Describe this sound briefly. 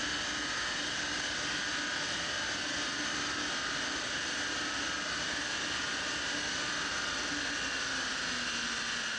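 Loud, steady rush of a large dyno cooling fan blowing on an Audi A4 1.9 TDI strapped to a chassis dyno.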